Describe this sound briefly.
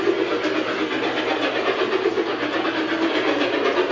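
G scale model train running on its track, a steady rattling rumble of wheels and motor.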